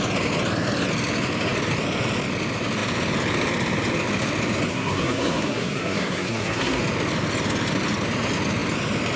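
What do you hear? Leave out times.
Mini-tractor wheat reaper's small engine running steadily under load while the machine cuts standing wheat.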